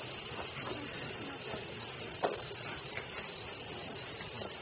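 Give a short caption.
A chorus of cicadas droning steadily, a dense high-pitched buzz that does not let up, with a few faint scattered clicks underneath.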